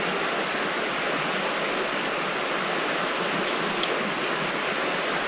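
Steady rushing of a fast-flowing river, an even wash of water noise that holds at one level.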